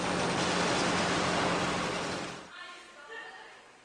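Steady road and wind noise inside a moving car, with a low engine hum under it, cutting off suddenly about two-thirds of the way through. After it, faint voices echo in a large hall.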